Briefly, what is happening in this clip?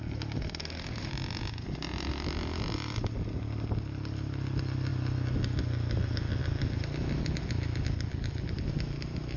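Dirt bike engine running under way.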